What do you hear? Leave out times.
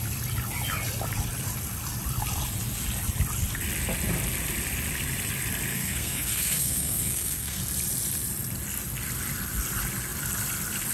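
Running water spraying and splashing steadily onto queen conch meat and a plastic cutting board as the meat is rinsed by hand.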